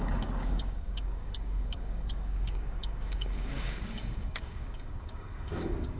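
Steady low vehicle rumble heard from inside a cab, with light regular ticking about three times a second through most of it.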